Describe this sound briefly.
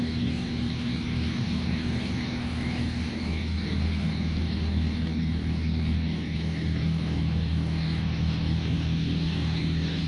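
Microwave salt drying machine running: a loud, steady mechanical hum with a low drone.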